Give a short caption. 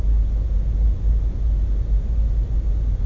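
Jeep Wrangler driving on a rough forest dirt road, heard from inside the cab as a steady low rumble.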